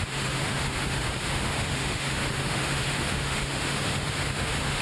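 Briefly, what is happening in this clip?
Motorcycle cruising at steady highway speed: heavy wind rush on the mounted camera's microphone over a steady low engine drone.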